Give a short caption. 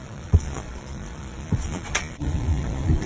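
Low rumble of wind and handling noise on a phone microphone as it is carried bouncing on a backyard trampoline.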